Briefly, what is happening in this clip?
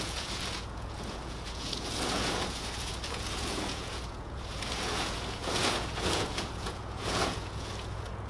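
Dry grass thatch of a duck boat blind rustling and crackling in irregular swells as its panels are handled and raised.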